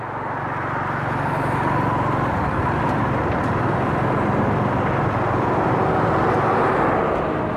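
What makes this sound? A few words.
road vehicle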